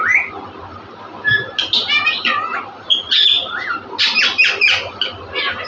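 Caged green parakeets calling in a string of chirps, whistled glides and squawks, with a quick run of harsh notes a little after four seconds in.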